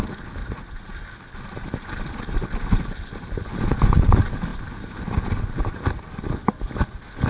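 Mountain bike rattling over a bumpy dirt trail: tyres on mud and irregular knocks and clatters from the bike, with one heavy thump about halfway through.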